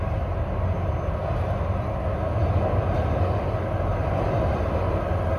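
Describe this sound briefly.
Mount Washington Cog Railway locomotive and coach approaching, a steady rumble growing louder.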